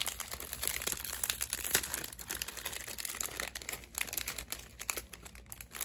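Crinkly wrapper of a small stationery kit being handled and worked open by hand: an uneven run of crackles and small clicks.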